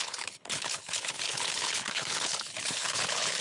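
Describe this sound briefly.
A kraft paper bag and a clear plastic bag crinkling and rustling as hands open and handle them. The crinkling comes in bouts.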